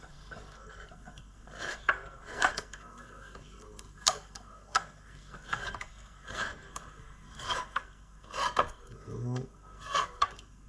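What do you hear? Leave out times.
Hand-held can opener working its way around the rim of a metal can.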